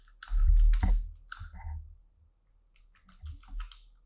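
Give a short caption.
Typing on a computer keyboard: irregular keystrokes as a short phrase is entered.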